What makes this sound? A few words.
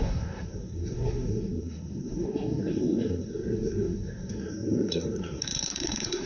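birds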